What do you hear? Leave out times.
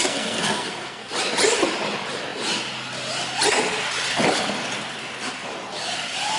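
Radio-controlled monster truck driven hard, its motor revving up and down in rising and falling whines. Repeated knocks and thuds come as the truck hits ramps and lands on the concrete floor.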